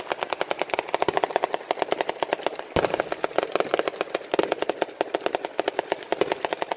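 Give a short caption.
Sanseverese-style ground firework battery: a long chain of firecrackers laid along the ground going off in rapid, continuous crackling, like machine-gun fire.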